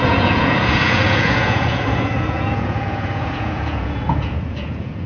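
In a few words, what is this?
vehicle engine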